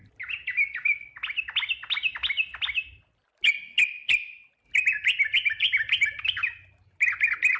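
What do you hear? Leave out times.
Yellow-vented bulbul (trucukan) singing in a cage.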